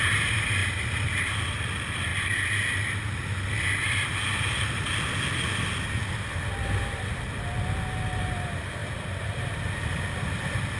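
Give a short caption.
Wind buffeting the microphone of a paraglider pilot's camera in flight: a steady low rumble that swells several times into a brighter hiss as the airflow strengthens.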